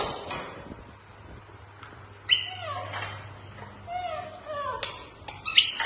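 Baby macaques making short, high-pitched calls that drop in pitch: one near the start, then more around two and a half and four and a half seconds in, and a quick cluster near the end.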